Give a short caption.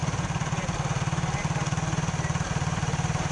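Yamaha 450R ATV's single-cylinder four-stroke engine idling steadily with an even, fast pulse, running again after its dirt-clogged carburetor was cleaned.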